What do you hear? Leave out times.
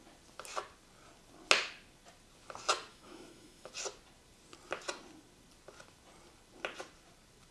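Knife cutting boiled eggs on a cutting board.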